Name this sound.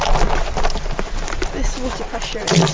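hose water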